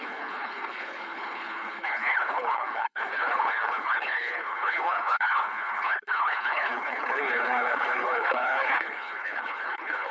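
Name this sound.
radio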